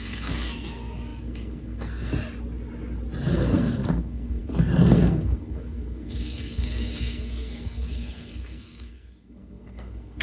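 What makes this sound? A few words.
servo motor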